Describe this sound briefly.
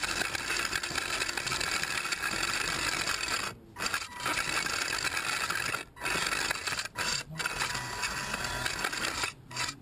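Drive motors of a 1 lb combat robot running, heard through the chassis it is mounted on, with the robot's low front plate rubbing and scraping along a hard floor. The noise cuts out briefly several times as the robot stops and starts again.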